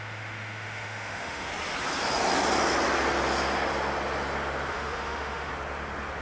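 A car passing by on the road: a swell of engine and tyre noise that builds to a peak about two and a half seconds in, then slowly fades, over a steady low hum.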